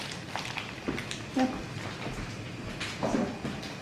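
Pan of water heating on a gas burner, just starting to bubble: a steady low hiss with scattered small ticks and clicks.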